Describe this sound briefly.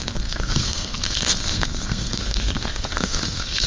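White rubber gloves rubbing and sliding against each other as gloved hands interlace, close to a binaural microphone.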